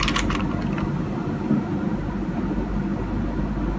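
A quick run of small clicks from a hard plastic toy being handled near the start, then faint room noise.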